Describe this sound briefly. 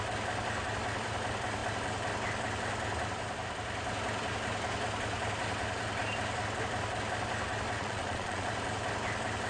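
A steady engine running at idle: an even, unchanging low hum.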